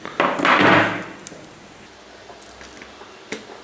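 An Ethernet cable being handled and fitted to the camera's connector: a short scraping rustle about a second in, then a few faint clicks.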